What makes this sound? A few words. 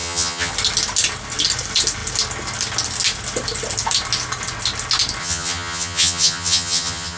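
water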